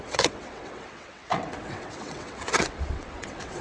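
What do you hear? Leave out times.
Cardboard being handled and pushed into the firebox of a small steel wood stove: soft rustling broken by about five sharp, short sounds.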